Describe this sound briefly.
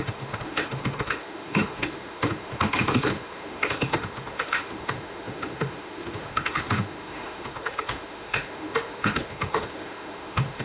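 Typing on a Logitech K380 Bluetooth keyboard.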